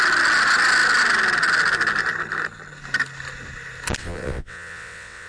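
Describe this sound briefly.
Blade 360 CFX electric RC helicopter's motor and rotor whining as they spool down after landing.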